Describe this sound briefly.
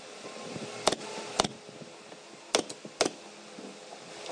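Pneumatic brad nailer firing nails into pine slats: many sharp shots at irregular intervals, over a low steady hum.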